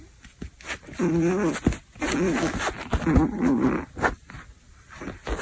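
Pomeranian puppy growling during a tug-of-war with a sock: three wavering growls of about a second each, one after another.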